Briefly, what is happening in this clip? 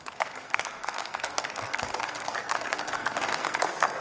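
Scattered applause from parliament members.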